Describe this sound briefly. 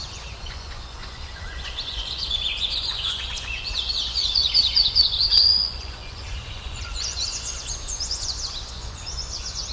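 Small birds singing.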